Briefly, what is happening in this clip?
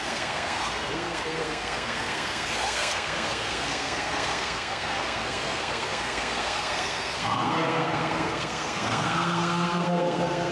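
Steady noise of electric RC truggies racing on an indoor dirt track, a hiss of motors and tyres in a reverberant arena.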